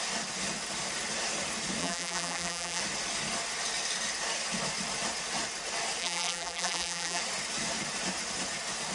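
Small handheld electric mixer whirring steadily, its whisk beating shea butter and liquid oil in a glass jar into a whipped cream.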